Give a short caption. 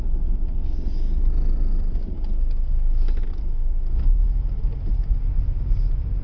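Hyundai Santamo minivan with automatic transmission driving, heard from inside the cabin: a steady engine and road rumble.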